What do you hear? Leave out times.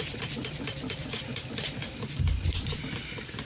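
A dry pad being rubbed over cured gel nails, heard as a run of small light clicks.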